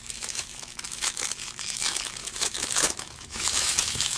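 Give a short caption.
Foil wrappers of Bowman baseball card packs being torn open and crinkled by hand.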